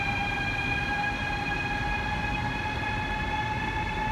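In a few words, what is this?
train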